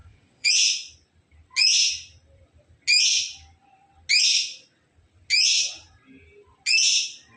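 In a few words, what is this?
lovebird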